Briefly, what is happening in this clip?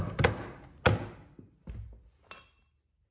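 Carpet-installing tools striking on wooden stairs.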